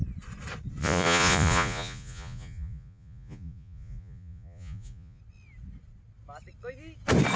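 Sutli bomb (jute-string-wrapped firecracker) blasts going off inside an old CRT television and breaking it apart: a loud burst about half a second in and another near the end, with quieter crackle between.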